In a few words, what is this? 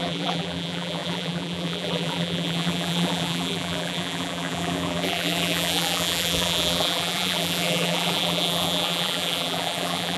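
motorcycle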